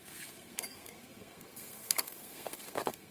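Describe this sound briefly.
Scattered light clicks and crackles around a small steel wood-burning tent stove, with a few sharper knocks and a low rustling underneath.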